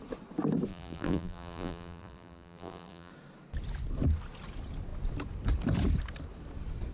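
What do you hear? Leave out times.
Handling knocks and rustles as a small sea bass is unhooked from a lure in a landing net on a plastic sit-on-top kayak.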